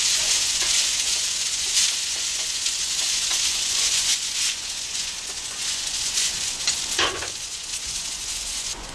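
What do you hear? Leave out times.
Spaghetti sizzling in a hot frying pan as it is tossed and stirred with a wooden utensil, with a sharp clack of the utensil against the pan.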